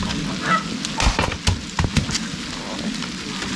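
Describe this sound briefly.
Split firewood logs knocking together as they are pulled from a stacked woodpile.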